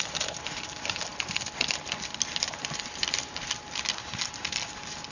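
Hoofbeats of a horse trotting on the sand of a riding arena: a quiet, uneven run of soft thuds.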